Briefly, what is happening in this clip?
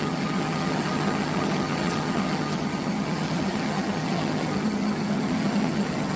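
Inside a MAN 11.220 midi bus: a steady, loud drone of its diesel drivetrain and its extraordinarily loud air-conditioning unit, with a constant low hum and no sudden changes.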